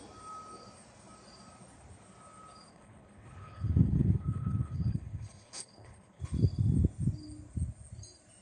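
An insect chirping steadily, faint short chirps repeating about one and a half times a second. Two loud bursts of low rumbling noise, about three and a half and about six and a half seconds in, cover it.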